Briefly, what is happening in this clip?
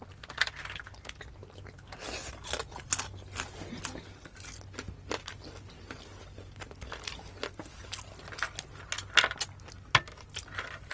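Close-miked eating: two people chewing and biting into stewed meat by hand, with many irregular sharp clicks and wet mouth smacks.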